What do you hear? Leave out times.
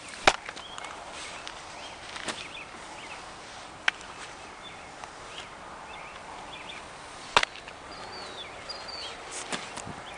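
A baseball smacking into a leather glove.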